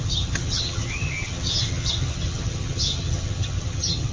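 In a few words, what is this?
bird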